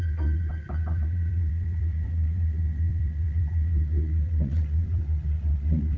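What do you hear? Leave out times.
1930s Staley single-speed traction elevator running with a steady low rumble and a faint high whine.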